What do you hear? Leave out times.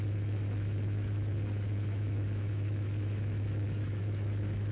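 Jet airliner cabin noise during the climb after takeoff, heard inside the cabin: a loud, steady drone of engines and airflow with a constant low hum.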